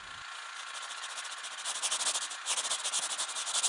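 Seismograph pen scratching rapidly across chart paper as it draws an earthquake trace, a fast, fine scratching that grows louder about halfway through as the swings widen.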